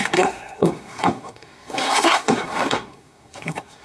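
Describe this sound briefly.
Handling noise as a plastic CD-spindle antenna and its threaded coax connector are worked by hand: scattered clicks and rubs, with a few louder scraping bursts.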